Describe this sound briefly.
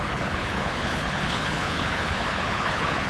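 Steady road traffic noise with vehicle engines running, no siren or horn sounding.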